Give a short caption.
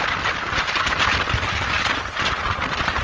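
Steady wind rush and low rumble from a motorcycle cruising at highway speed, heard from the bike's handlebar-mounted camera.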